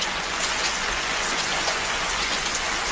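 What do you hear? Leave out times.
Steady rain falling.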